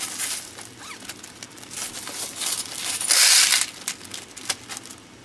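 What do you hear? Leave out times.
Plastic bags of LEGO parts crinkling and being torn open, with loose LEGO pieces rattling as they are poured into plastic trays, in several irregular bursts.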